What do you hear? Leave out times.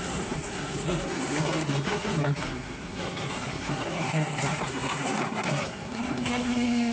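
JCB backhoe loader's diesel engine revving and easing under load as its front bucket pushes and spreads loose gravel, with stones clattering and scraping.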